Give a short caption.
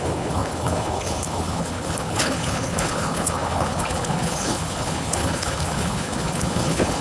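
A tegu biting and chewing raw chicken: faint, scattered wet clicks and snaps.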